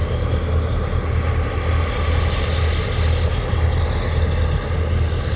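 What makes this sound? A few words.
ship engine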